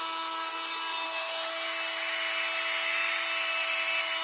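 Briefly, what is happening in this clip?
Ryobi One+ brushless hammer drill with a 3/4-inch masonry bit hammer drilling into a solid stone block.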